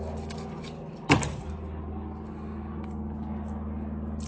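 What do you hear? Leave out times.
Paper wrapper of a Sugus chewy sweet being picked open by hand: faint scattered crinkles and clicks.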